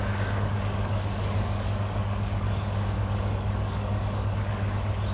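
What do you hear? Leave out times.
Steady low mechanical hum, like an engine or motor running, unchanged throughout.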